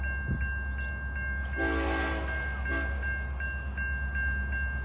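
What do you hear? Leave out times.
Railroad crossing warning bell dinging rapidly and evenly.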